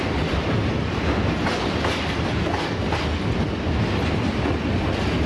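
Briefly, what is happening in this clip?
Ballast wagons of a freight train rolling along the track, heard from on board: a steady rumble of steel wheels on the rails with repeated clicks as the wheels pass over rail joints.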